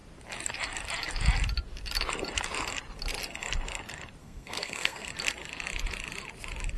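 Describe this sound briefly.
Spinning fishing reel being cranked to wind in line: a run of fast mechanical clicking and whirring that comes in several bouts with short pauses, plus a few dull handling thumps.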